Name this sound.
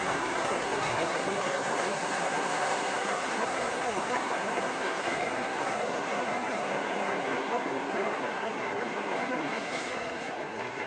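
subway train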